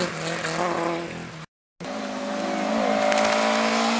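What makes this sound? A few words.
rally car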